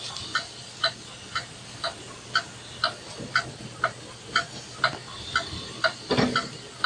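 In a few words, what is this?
wall clock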